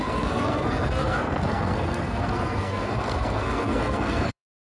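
Tractor engine running while driving along. The sound cuts off suddenly about four and a half seconds in.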